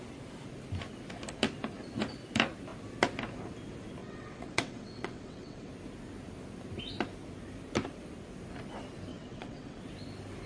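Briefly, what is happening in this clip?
Scattered light clicks and taps, about a dozen, mostly in the first three quarters, from handling a DC power-adapter barrel plug and multimeter test leads. A few faint bird chirps in the background.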